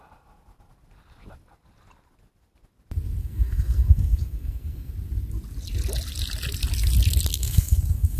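Hooked carp thrashing and splashing at the surface close to the bank, water splashing and trickling. The splashing is faint at first; from about two and a half seconds in it is loud, over a heavy low rumble.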